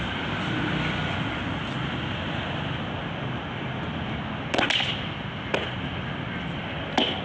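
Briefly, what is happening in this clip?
Steady hum of distant road traffic, broken by sharp knocks from a short stick being struck during a taiji form.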